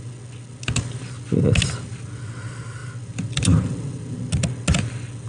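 Computer keyboard keystrokes: about half a dozen separate key clicks at uneven intervals as a MATLAB command is typed.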